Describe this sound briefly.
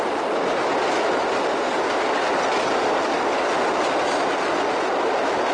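New York City subway train running through a tunnel, heard from inside the car: a steady loud rumble of wheels on rail with scattered clicks from wheels crossing rail joints.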